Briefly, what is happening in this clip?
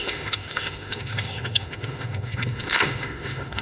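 A litter of puppies and their mother dog eating from plates on the ground: soft chewing, lapping and small clicks and scrapes of food and dishes throughout.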